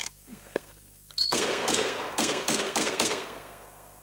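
Czech Vz. 58 assault rifle firing a quick string of about six 7.62×39 mm shots, the reports running together for about two seconds and then dying away. A few light clicks come about a second before the first shot.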